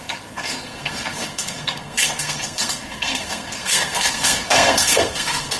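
Scattered plastic clicks and knocks from an infant swing's arms, seat and tray as a toddler grabs them and climbs in, with the loudest knock about five seconds in.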